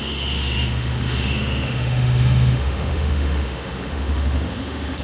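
Low rumble that swells to its loudest about halfway through and then fades, with a faint high whine in the first half and a single sharp click near the end.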